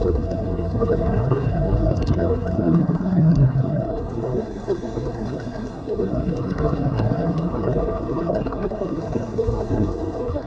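Underwater sound on a scuba dive: a steady muffled rumble and hum of water, with a gurgling burst of exhaled bubbles about three seconds in and another near the end.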